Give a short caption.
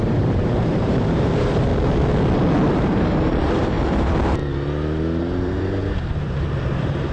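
Suzuki Hayabusa's inline-four engine pulling hard, its pitch rising in several sweeps through the gears.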